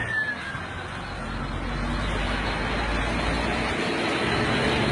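Steady road and engine noise of a moving vehicle, heard from inside it, with a low rumble that eases about four seconds in. A short high whistle-like tone falls slightly in pitch right at the start.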